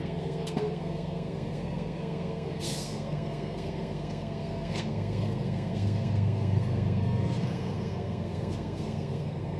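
Interior noise of a Transperth A-series electric train carriage: a steady low hum that swells for a couple of seconds past the middle, with a short hiss about two and a half seconds in and a click about four and a half seconds in.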